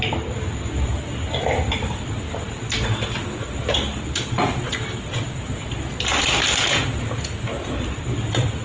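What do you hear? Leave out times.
A person eating quietly at a table: scattered faint clicks of a spoon on a ceramic plate.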